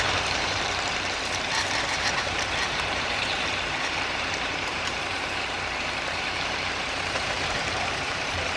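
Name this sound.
steam engine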